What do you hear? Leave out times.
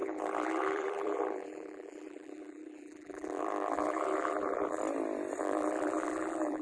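Dirt bike engine revved hard again and again, its pitch rising and falling with the throttle, as the bike is worked up a steep grassy hill climb.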